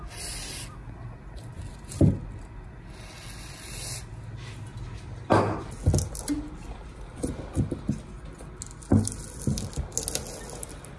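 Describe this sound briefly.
Workbench handling noises.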